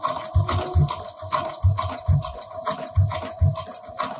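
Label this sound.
sewing machine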